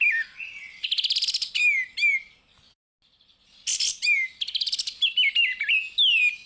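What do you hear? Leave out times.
Olive-winged bulbul singing.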